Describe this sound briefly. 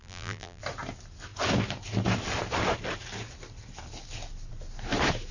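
Thin plastic protective bag rustling and crinkling in irregular bursts as a flat-panel monitor is slid out of it.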